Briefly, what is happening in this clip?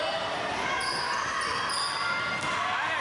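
Youth basketball game in a gymnasium: a basketball bouncing on the hardwood court amid players' and onlookers' voices, echoing in the large hall.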